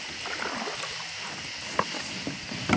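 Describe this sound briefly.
Knocks and thumps of gear being handled in and against a kayak, about five sharp ones spread out, over a steady high hiss.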